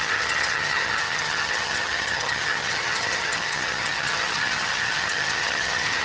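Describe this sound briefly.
N-scale model freight train rolling past on the track.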